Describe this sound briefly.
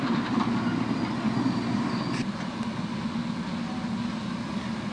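Amtrak F40PH diesel locomotive arriving at the station with its engine running.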